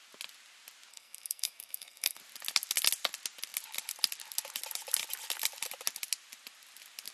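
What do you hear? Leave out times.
Wood fire crackling, with irregular sharp pops and snaps throughout, mixed with close handling of a steel camp cup and plastic containers.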